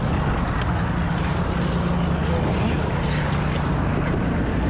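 Outboard motor running steadily at low speed, a constant low hum, under the splash and slosh of choppy water against the hulls and wind on the microphone.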